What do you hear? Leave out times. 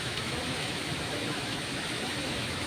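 Rain falling steadily on wet paving, an even hiss with no breaks.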